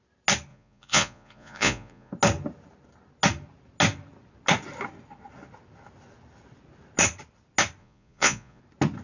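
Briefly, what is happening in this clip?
Hammer striking the back of a hatchet driven into firewood, splitting kindling.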